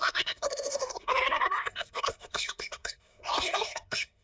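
Laughter in quick ha-ha bursts, followed by a run of short sharp clicks near the middle.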